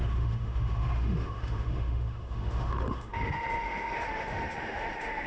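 Seawater sloshing and splashing around a camera held at the surface against a boat's hull, over a low steady rumble. About three seconds in it changes abruptly to the muffled underwater sound: a steady hum with faint, evenly spaced ticks.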